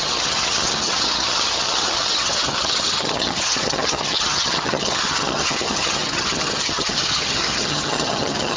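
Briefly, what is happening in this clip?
Steady rushing hiss of cross-country skis sliding fast over spring snow, mixed with wind buffeting the microphone, while skiing downhill.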